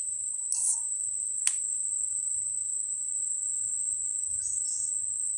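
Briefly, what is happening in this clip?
Insects trilling in one steady, high-pitched drone.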